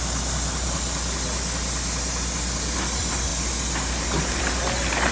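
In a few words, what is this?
truck engine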